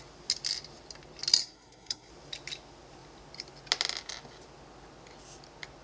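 Lego plastic pieces of a toy fire truck clicking and clattering as it is handled on a tabletop, in scattered small clusters of clicks, the loudest a little under one and a half seconds in.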